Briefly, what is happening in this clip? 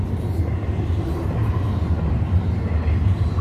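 Double-stack intermodal well cars rolling past on the rails: a steady rumble and clatter of steel wheels.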